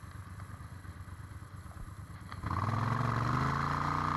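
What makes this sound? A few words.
motorcycle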